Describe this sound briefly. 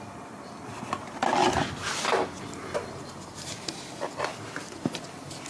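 Handling noises.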